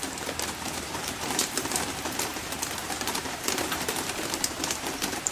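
Intense, loud rain pouring down, with many close, sharp drops hitting a deck over a steady hiss. It cuts off suddenly at the very end.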